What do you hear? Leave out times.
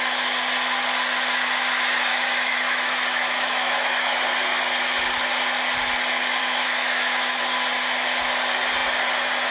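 Okuma GENOS M560-V vertical machining center's 15,000 rpm spindle running while its cutter mills hardened S7 tool steel at 56 Rc.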